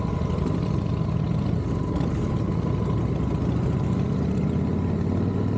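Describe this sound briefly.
Vehicle engine and road noise running steadily.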